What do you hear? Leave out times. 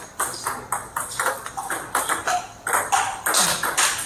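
Table tennis rallies: the ball clicking back and forth between the paddles and the table in quick runs of hits, with short pauses between points.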